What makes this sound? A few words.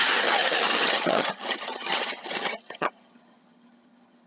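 plastic bag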